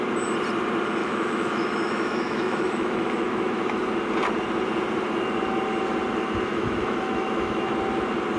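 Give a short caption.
Radio-controlled scale Cat 374F excavator running steadily as it digs and swings, an even mechanical whine.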